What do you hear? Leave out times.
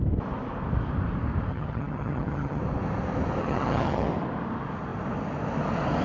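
Outdoor wind noise: a low rumble of wind on the microphone.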